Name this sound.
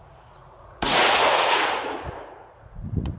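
rifle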